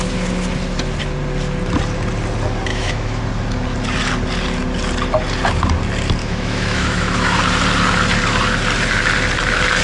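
An engine running steadily, with a few scattered knocks and clicks. About six and a half seconds in, a rushing hiss joins it.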